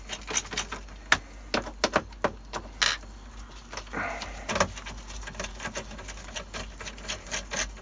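Screwdriver backing the case screws out of the plastic back of a Dell P2415Q monitor: scattered small, quiet clicks and taps of metal on plastic, with a short rustle about four seconds in.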